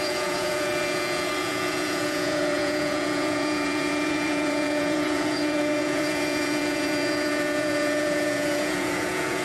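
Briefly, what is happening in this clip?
Three-head CNC nesting router cutting grooves in a wood furniture panel: a steady, loud spindle whine over the rushing air of its dust extraction.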